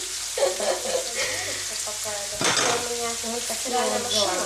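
Diced bell pepper and garlic sizzling in oil in a nonstick frying pan, stirred and scraped with a silicone spatula. There is a sharp clatter nearly three seconds in.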